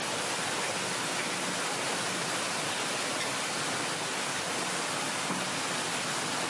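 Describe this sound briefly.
Steady rush of water running through a fish grading and counting line, a roller grader feeding an automatic fish counter as African catfish pass through.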